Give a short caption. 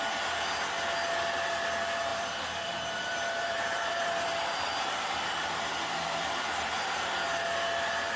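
Hoover WindTunnel Air Steerable upright vacuum cleaner running steadily while pushed over carpet, on its test run after the roller brush and belt were refitted: a constant rush of air with a faint steady whine.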